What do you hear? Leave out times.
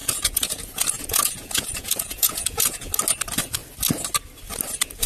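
A 4-tonne EDA hand-lever ratchet cable puller (come-along) being pumped under load, its ratchet pawls clicking in a rapid, continuous series as the drum winds in the steel cable.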